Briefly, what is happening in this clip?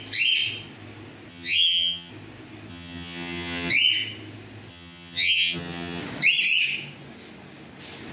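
A cockatiel calling.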